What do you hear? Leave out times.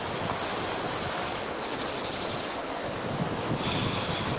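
Small birds calling in a quick stream of short, high chirps over steady outdoor hiss.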